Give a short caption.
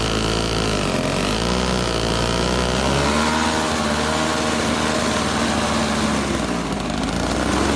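Snapper 3200 single-stage snowblower's 3 HP Tecumseh engine running as it clears snow.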